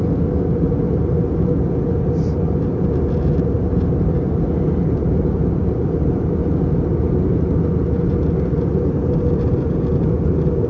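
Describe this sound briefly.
Steady low roar of the airflow and engines heard from inside the cabin of a JetBlue Airbus A321 in flight, even in level throughout.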